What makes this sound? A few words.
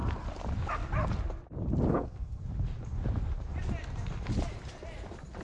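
wind noise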